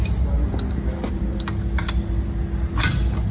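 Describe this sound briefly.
Steady low machine hum with a couple of held tones, broken by occasional light metallic clicks and knocks.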